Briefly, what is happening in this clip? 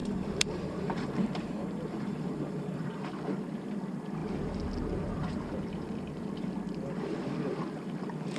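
Steady rumble of a fishing boat at sea, with wind buffeting the microphone.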